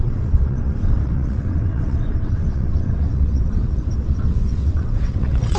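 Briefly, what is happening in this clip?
Wind rumbling on an action-camera microphone.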